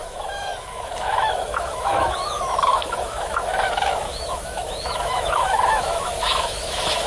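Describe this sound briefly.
A large flock of birds calling: many short calls overlapping in a continuous din.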